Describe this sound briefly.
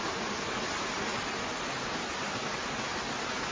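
Small waterfall pouring into a shallow rocky pool: a steady rush of falling water. The level shifts slightly a couple of times.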